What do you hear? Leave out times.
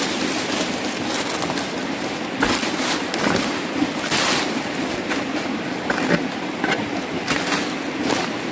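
A digging tool working soil: steady scraping and crunching broken by irregular sharp strikes into the ground.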